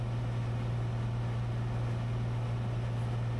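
Steady low drone of a Cessna 182 Skylane's engine and propeller in cruise flight, an even hum with a hiss over it that does not change.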